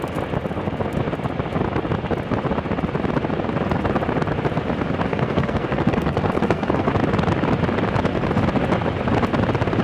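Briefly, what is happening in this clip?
Engineless soapbox cart rolling fast downhill on asphalt: a steady rumble of its wheels on the road mixed with wind buffeting the onboard microphone, slowly growing louder as the cart gathers speed.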